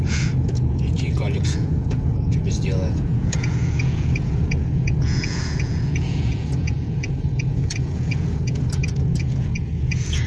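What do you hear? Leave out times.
Car cabin noise: the engine and tyres give a steady low rumble while the car drives along.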